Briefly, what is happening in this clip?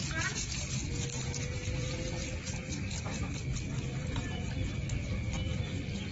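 Domestic rabbits chewing fresh water spinach, a fast scatter of small crisp crunching clicks from several animals at once, over a steady high-pitched tone.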